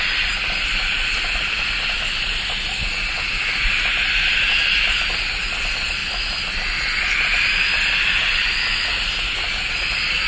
Australian sedge frogs calling in a pond. Recorded on a Zoom H4N1
croak, croaking, frogs, pond